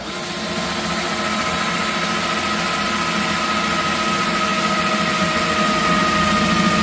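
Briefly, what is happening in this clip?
Handheld power tool working on sheet metal.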